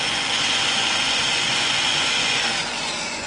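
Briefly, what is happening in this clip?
Electric drill turning a diamond-tipped tile bit, grinding into a broken, very hard bolt that is suspected to be stainless steel. The drill is run in three long spells of cutting, each a steady motor whine over a grinding hiss.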